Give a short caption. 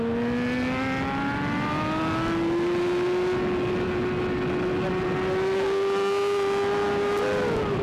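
Stock 2013 BMW S1000RR's inline-four engine under way on track.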